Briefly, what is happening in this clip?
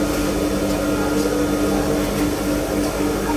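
Industrial straight-stitch sewing machine, its motor humming steadily, with three short runs of stitching.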